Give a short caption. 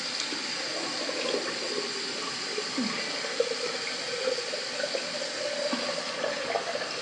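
Bathroom sink tap running steadily, with water splashed about by hand while an exfoliating face mask is rinsed off.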